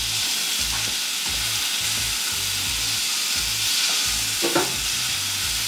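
Steak searing in a stainless steel frying pan, a steady sizzle.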